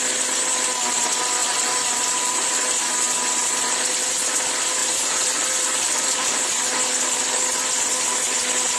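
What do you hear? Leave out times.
Orpat mixer grinder running steadily at speed, its stainless-steel jar grinding whole turmeric into powder: a steady motor whine over a grinding hiss.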